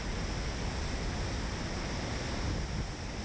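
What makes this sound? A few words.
wind and surf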